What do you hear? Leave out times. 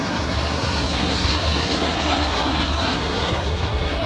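Three Aero L-39 Albatros jet trainers flying past in formation: a loud, steady jet rush with a faint high turbine whine that falls slightly in pitch as they go by.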